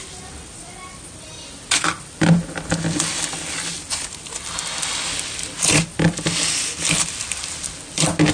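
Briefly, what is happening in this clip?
Cloud slime, a glue slime thickened with expanding instant snow, being kneaded and pulled apart by hand, giving a dense run of small crackles and soft tearing sounds.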